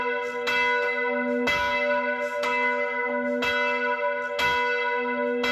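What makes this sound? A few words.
church bell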